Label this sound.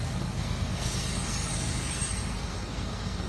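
freight train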